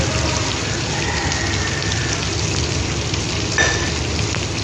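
Sliced white onion sizzling in a wok, a steady frying hiss as it sautés toward translucent. Two short sharp clicks near the end.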